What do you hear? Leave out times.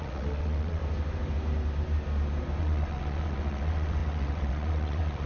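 Scania Omnidekka double-decker bus's diesel engine and drivetrain, heard from inside the passenger cabin while the bus is driven hard. A deep, heavy rumble runs under a whine that rises and falls in pitch with road speed.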